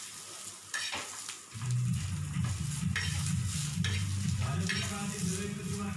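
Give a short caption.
A chef's knife chopping and pushing onion pieces on a hot flat iron tawa as they dry-roast.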